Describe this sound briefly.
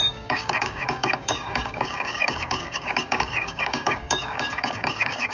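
Metal spoon stirring briskly in a ceramic bowl, clinking and scraping against its sides and bottom in a fast run of strokes while mixing an olive-oil dressing.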